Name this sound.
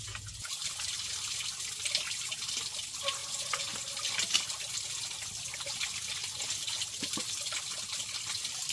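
running water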